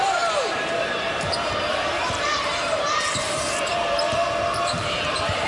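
Basketball being dribbled on a hardwood court during live game play, over the steady murmur of the arena crowd.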